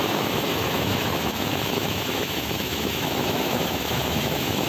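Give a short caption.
Heavy pouring rain falling steadily onto a waterlogged paved street, a dense, even hiss with no let-up.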